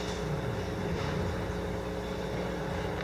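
Room tone of a large hall: a steady low hum and rumble, with faint scattered rustling.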